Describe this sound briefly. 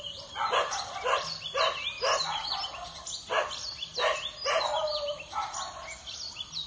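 Dogs barking in several bouts of short, quick barks, with small birds chirping.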